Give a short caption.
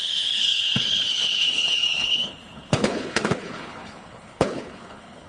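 Aerial fireworks display.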